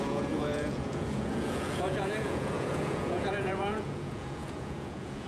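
A few short bits of indistinct speech over a steady background of passing road traffic, with a continuous low rumble.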